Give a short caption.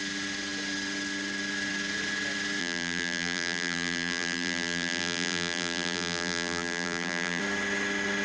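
Large scale radio-controlled model helicopter hovering low and settling onto the grass, its drive and rotor running with a steady whine of several fixed pitches.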